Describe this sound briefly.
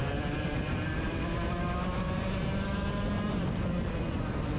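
Vortex VLR 100cc two-stroke kart engine at full race pace.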